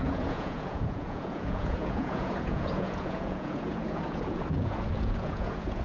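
Wind buffeting the microphone over the steady rush of river water, with a faint steady hum underneath.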